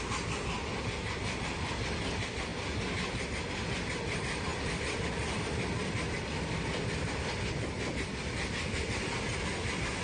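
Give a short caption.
Loaded coal freight train rolling steadily past, its steel wagon wheels clattering over the rail joints in a continuous clickety-clack.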